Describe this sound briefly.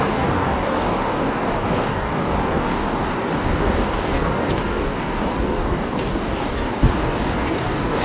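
Steady rush of wind on the microphone mixed with the rolling noise of a bicycle's tyres, with scattered small ticks and a few light knocks.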